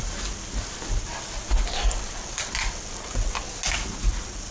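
Newfoundland mother dog and her puppy scuffling on carpet as they play: scattered, irregular sharp clicks and soft low thumps from paws and bodies.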